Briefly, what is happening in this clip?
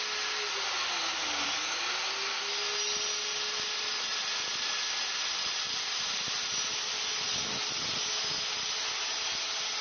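Handheld electric tile cutter (angle-grinder type) running with its blade grinding into a ceramic tile strip, cutting a series of fine shallow grooves. A steady motor whine under the loud hiss of the cut.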